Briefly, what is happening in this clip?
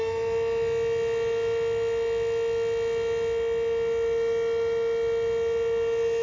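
Outdoor warning siren, which the uploader takes for a Federal Signal Model 5, sounding its daily noon test.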